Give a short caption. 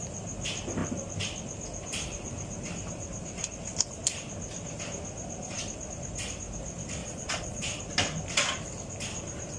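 Cricket chirping in a steady, high, fast-pulsing trill.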